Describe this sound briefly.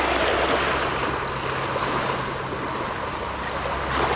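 Small waves washing onto a sandy Lake Superior beach.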